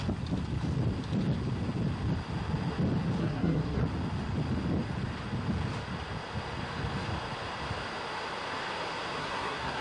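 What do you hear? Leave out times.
Wind buffeting a camcorder microphone outdoors: an uneven, gusting low rumble that swells and drops, over a thin steady high whine.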